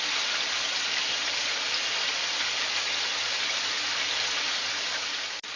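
Chicken pieces sizzling steadily as they fry in plenty of hot oil in a karahi, browning towards golden. The sound cuts out for an instant near the end.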